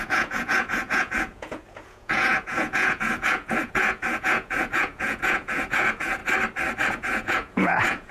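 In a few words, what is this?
hand saw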